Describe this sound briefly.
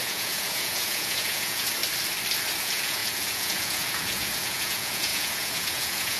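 Heavy rain pouring down steadily, an even dense hiss of drops that stays at the same strength throughout.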